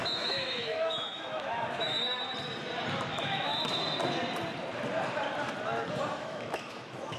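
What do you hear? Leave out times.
Many overlapping voices of players and spectators echoing in a large sports hall.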